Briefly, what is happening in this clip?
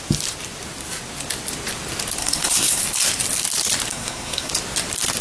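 Thin plastic wrapping being torn and crinkled off a stack of game cards, in short, scratchy, intermittent bursts.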